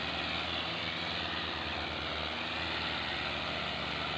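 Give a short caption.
Belarus tractor diesel engine running hard, a dense, steady engine noise, as it strains to pull a heavily loaded, stuck trolley.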